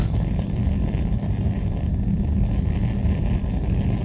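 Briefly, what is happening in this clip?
Lit Bunsen burner flame burning with a steady low rumble while a wire inoculating loop is held in it for flame sterilization.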